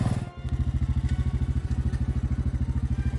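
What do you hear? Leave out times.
ATV engine running steadily up close, growing gradually louder.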